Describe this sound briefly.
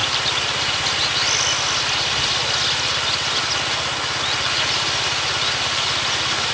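Open farm-field ambience.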